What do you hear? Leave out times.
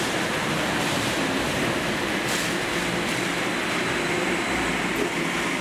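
Neoplan AN440LF electric trolleybus running steadily through the busway tunnel and pulling up to the stop.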